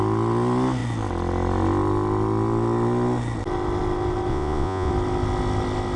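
A Hawk 250 DLX dual-sport motorcycle's fuel-injected 250cc single-cylinder engine, fitted with a foam pod air filter, accelerating through the gears. The engine note rises, drops at two upshifts about a second and nearly three and a half seconds in, then holds a steady pitch at cruising speed.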